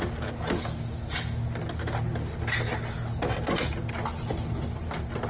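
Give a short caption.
Epson L810 inkjet printer running its power-on cycle, which includes an automatic head cleaning: a steady low motor hum with irregular clicks and ticks from the mechanism.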